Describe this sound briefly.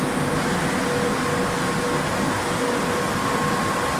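California Rohé C45 E2 rollover car wash running over a car: a loud, steady machine rush with a constant hum.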